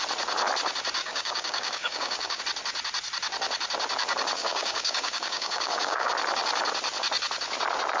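SB7 spirit box sweeping through radio stations: a steady hiss of static chopped into a rapid, even stutter, with louder snatches of sound about six seconds in and near the end.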